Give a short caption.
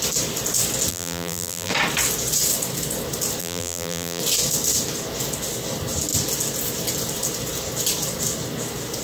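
Sea salt being sprinkled by hand over oiled chickpea crackers on parchment paper: faint, irregular light ticks of falling grains and fingers, over a faint steady hum.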